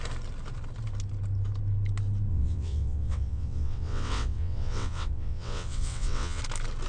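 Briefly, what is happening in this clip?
Crunchy fried corn kernel snack (Boy Bawang Cornick) being chewed close to the microphone, with many short crackling crunches, and the foil snack bag crinkling as it is handled.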